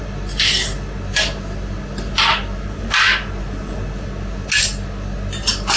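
Steel spatulas scraping and tapping on the frozen stainless-steel plate of a rolled ice cream pan, working the edges of a thinly spread layer of banana ice cream: about seven short scrapes and clicks, the sharpest ones about three and five seconds in.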